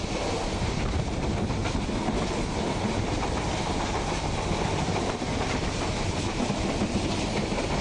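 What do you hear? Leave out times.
Passenger train running steadily at speed, heard from inside a carriage at the window: a continuous loud rumble of the wheels on the rails, with the clickety-clack of the wheels over the rail joints.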